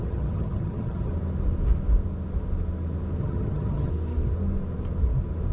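Komatsu 901 forestry harvester running steadily, its engine and hydraulics heard from inside the cab as the boom moves the C93 harvester head, with a few low thuds about one and a half seconds in.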